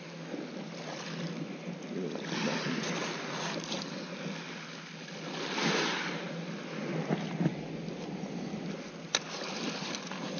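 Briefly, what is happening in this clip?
Small waves breaking and washing up a shingle beach.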